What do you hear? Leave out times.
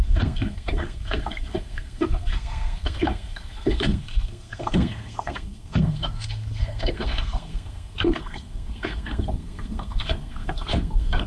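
Irregular knocks and clicks of handling on a fishing boat.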